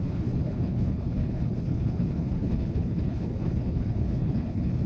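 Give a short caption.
Steady low rumble of a Boeing 787-9's Rolls-Royce Trent 1000 turbofan engines and rushing air, heard inside the passenger cabin during the climb after takeoff.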